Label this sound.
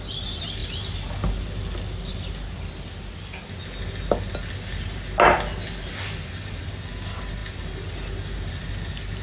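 bird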